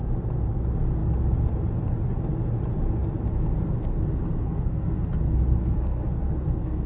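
Steady low road and engine drone inside a moving car's cabin.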